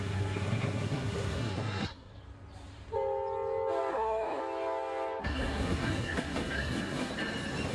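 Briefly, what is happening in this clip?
Amtrak passenger train passing close by: a steady rumble and the clatter of its wheels over the rail joints.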